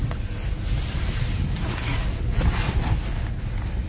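Car running on the road, heard from inside the cabin: a steady low rumble of engine and tyres.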